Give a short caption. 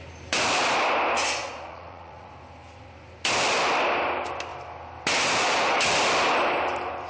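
Beretta 92A1 9mm pistol fired shot by shot in an indoor range.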